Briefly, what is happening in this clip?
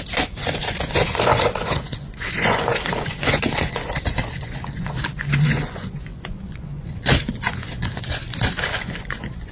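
Dry soap crunching and crackling as it is crushed by hand and cut with a knife into thin slices, in crackly bursts with short lulls between them.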